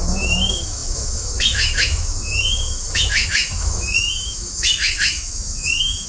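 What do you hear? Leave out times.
A steady high-pitched insect drone.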